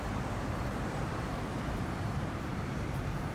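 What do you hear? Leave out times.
Steady noise of city road traffic, with no single vehicle standing out.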